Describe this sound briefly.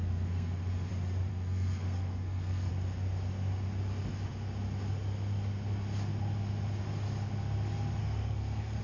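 Fishing boat's engine running steadily under way, a deep, even drone heard from inside the wheelhouse, with hull and water noise over it.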